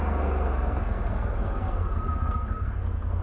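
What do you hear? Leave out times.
Side-by-side UTV engine running as the machine slows and rolls into a parking spot, its pitch sliding as it comes off the throttle.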